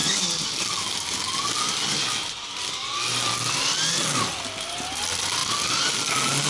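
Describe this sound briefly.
String trimmer cutting grass, its motor pitch rising and falling again and again.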